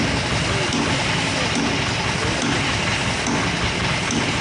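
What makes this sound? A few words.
spray gun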